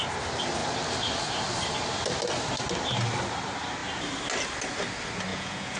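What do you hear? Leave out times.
Scattered clicks and knocks of plastic and metal parts being handled in an engine bay, the intake air duct being pulled loose and a hose clamp worked with pliers.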